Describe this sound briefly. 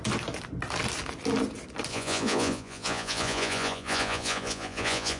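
Plastic food packaging crinkling and rustling as packs of shredded cheese are handled and set into a plastic basket, with irregular light clicks and taps.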